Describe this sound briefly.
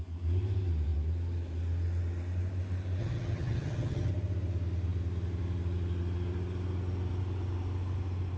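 Heavy tanker trucks' diesel engines running hard on a steep climb.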